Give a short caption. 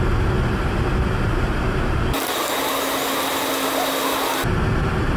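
Low road and engine rumble of a car heard inside its cabin.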